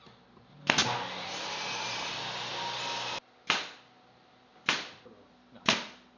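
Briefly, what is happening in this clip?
Pneumatic nail gun firing single nails into a wooden cabinet frame.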